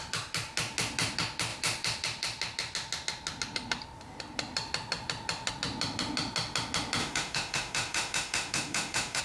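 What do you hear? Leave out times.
A small engraving hammer tapping a hand graver as it cuts a scroll line into a metal plate.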